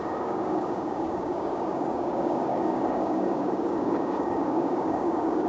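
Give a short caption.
Jet airliner engines at low taxi power, heard from a distance: a steady rumble with a faint high whine over it.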